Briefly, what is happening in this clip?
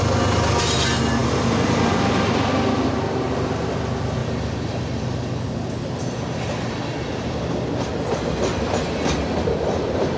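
CSX ES44AH diesel locomotive's multi-chime air horn sounding three blasts for a grade crossing.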